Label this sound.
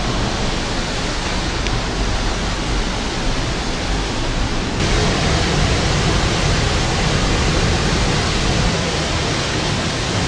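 waterfall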